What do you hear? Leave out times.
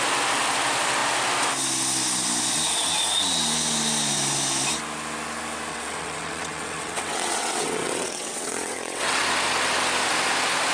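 A container truck's diesel engine labouring and revving on a climb, its pitch sliding down and up, over a loud steady hiss of rain. The sound changes abruptly several times as the shots cut.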